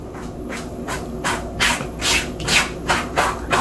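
A cat making noise: a run of short, faint rustling strokes, two or three a second, that start about a second in.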